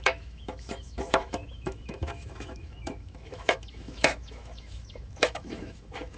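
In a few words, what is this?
knocking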